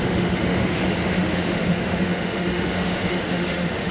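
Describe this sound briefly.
Amtrak GE P42DC diesel locomotive leading a passenger train past at track speed.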